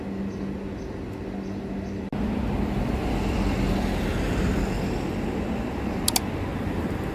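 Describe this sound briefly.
Street background noise with traffic and a steady low hum.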